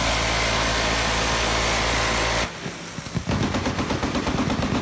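Electric rotary machine gun (minigun) firing at about 4000 rounds a minute, the shots run together into one continuous sound that stops abruptly about two and a half seconds in. After a short pause, rapid fire resumes as distinct shots, roughly ten a second.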